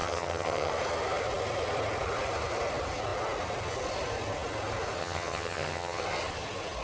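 Four-engine Boeing 747 jetliner's engines running at low thrust as it taxis and turns away, a steady jet rumble and whoosh that grows slightly quieter near the end.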